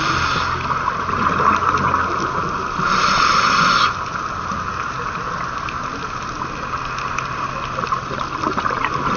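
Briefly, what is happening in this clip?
Underwater sound on a scuba dive.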